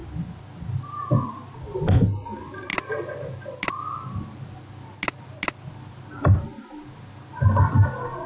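Computer mouse button clicking sharply four times, the last two close together, mixed with a few dull thumps; the loudest thump comes about one and a half seconds in.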